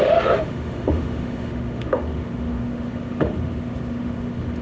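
A chef's knife slicing a Persian cucumber into thin strips on a plastic cutting board. A short crisp crunch comes at the start, then three separate knife taps on the board about a second apart, over a faint steady hum.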